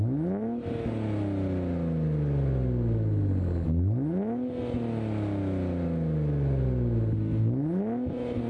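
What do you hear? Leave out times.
Twin-turbo 3.0-litre V6 of a 2023 Nissan Z, breathing through catless downpipes and a catback exhaust with an X-pipe, revved hard several times. Each rev climbs quickly and sinks slowly back.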